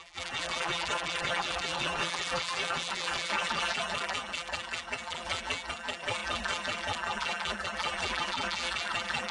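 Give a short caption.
Bamfords Z2 single-cylinder direct-injection diesel stationary engine running steadily, each firing stroke a sharp, regular knock.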